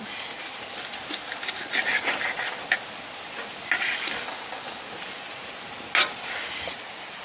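Kitchen knife slicing through raw pork and fat on a wooden cutting board: soft wet cutting sounds, broken by a few sharp knocks of the blade striking the board, the loudest about five and a half seconds in.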